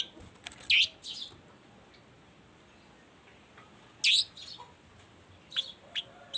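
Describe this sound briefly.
Caged long-tailed shrike singing.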